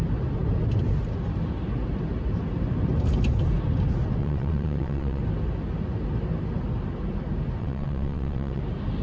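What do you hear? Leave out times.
Road noise inside a moving car's cabin.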